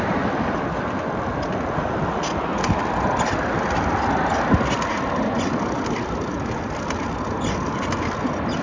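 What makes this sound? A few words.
road traffic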